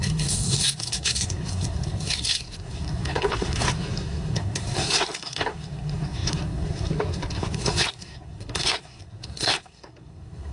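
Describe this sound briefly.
Kitchen knife cutting and scraping on a wooden chopping board, with scattered clicks and taps.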